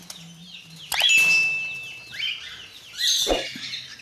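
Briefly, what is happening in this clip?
Cockatiels chirping and calling in a flock.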